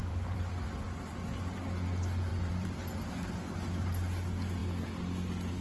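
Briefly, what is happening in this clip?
Ride-on lawn mower engine running steadily while cutting grass.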